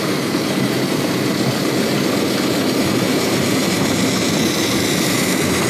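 Steady rumble of HO-scale model trains running on Märklin track.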